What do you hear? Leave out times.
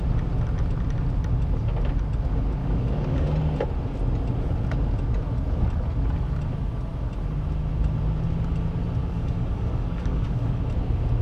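Car driving slowly on a wet, snow-edged road, heard from inside the cabin: a steady engine and road rumble with a low hum, and a few light clicks.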